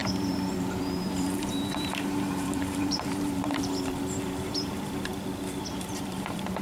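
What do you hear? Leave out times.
Whitetail deer stepping through dry grass and brush.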